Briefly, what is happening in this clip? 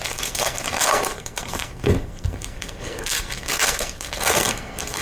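Foil trading-card pack wrappers crinkling and tearing open by hand, with cards slid out and handled. Irregular crackles throughout, with a few sharper taps.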